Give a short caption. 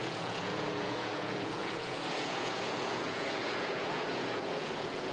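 Several dirt late model race cars' V8 engines running at racing speed on a dirt oval, their overlapping pitches sliding down and back up again and again as the cars lap.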